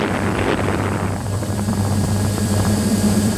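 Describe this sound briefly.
DJI F550 hexacopter's six electric motors and propellers humming steadily in flight, heard close up from the onboard camera.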